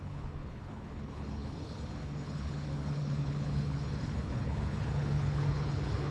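Steady low hum of a motor vehicle's engine with street rumble, growing louder over the first half and then holding steady.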